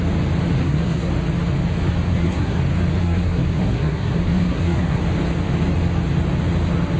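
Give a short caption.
Cabin noise of a Cessna 400 Corvallis during the landing approach: its turbocharged Continental TSIO-550 six-cylinder engine and propeller droning steadily with a deep hum under a rush of airflow, heard inside the cockpit.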